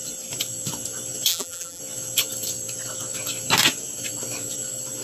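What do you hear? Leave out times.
Crab shell being cracked and picked apart by hand while eating, heard as a few short sharp clicks and crackles.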